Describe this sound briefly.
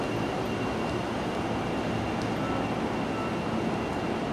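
Electric train pulling out of a station platform and moving away, a steady rumble of running noise with a thin steady high tone above it.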